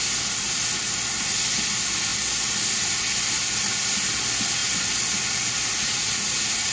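Sliced andouille sausage sizzling steadily in a skillet deglazed with white wine, stirred with a wooden spoon.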